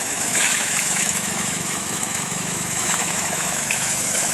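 Tube-well water gushing steadily from a pipe into a brick tank and splashing, with a low mechanical hum underneath.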